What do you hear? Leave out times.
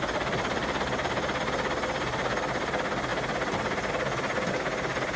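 Water spray bars jetting onto wet sand and gravel on a vibrating washing screen: a loud, steady mix of hissing spray and a fast rattle of gravel and screen deck.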